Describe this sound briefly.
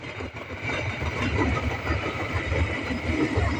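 Passenger train coaches running past on the track.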